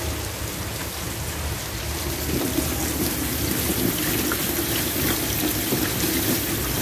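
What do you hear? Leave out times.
Steady heavy rain falling on a wet, puddled walkway, drops splashing into standing water.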